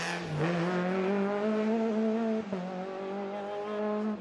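Renault Clio rally car's four-cylinder engine revving hard under acceleration. The pitch climbs, drops at an upshift about two and a half seconds in, then climbs again.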